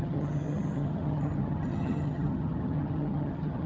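Steady low rumble of road and engine noise inside the cab of a nearly new Sprinter van cruising at highway speed.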